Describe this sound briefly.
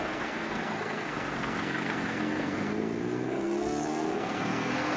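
Loud street traffic noise.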